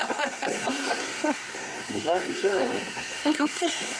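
Corded electric hair clippers running with a steady buzz as they trim hair from a man's face and head.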